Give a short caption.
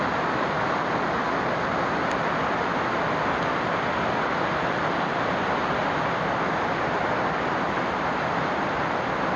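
Heavy rain falling on the fabric roof and skylight dome of a 30-foot Pacific Yurt, heard from inside: a dense, steady hiss.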